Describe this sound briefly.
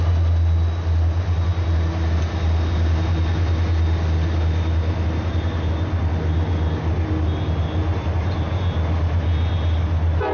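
Union Pacific freight train's diesel locomotives passing close by with a loud, steady deep engine rumble.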